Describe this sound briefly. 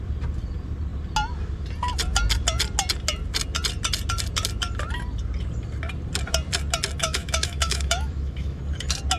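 Ratchet wrench clicking rapidly in three runs, each click with a short metallic ring, as the stuck engine of a 1947 Case VAC tractor is worked back and forth to free it past a hard spot.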